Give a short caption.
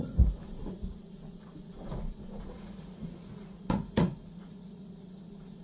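Kitchen refrigerator opened and a syrup bottle taken from it: a few sharp knocks and clunks of the door and of things inside.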